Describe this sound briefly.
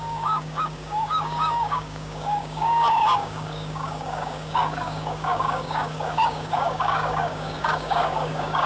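Birds calling.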